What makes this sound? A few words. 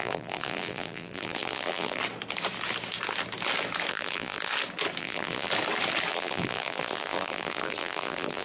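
plastic mailer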